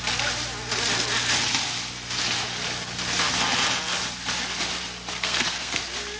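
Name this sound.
rustling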